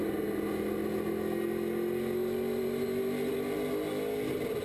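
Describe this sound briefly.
Race truck engine under load.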